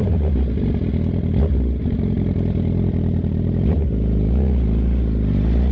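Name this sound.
motorcycle engine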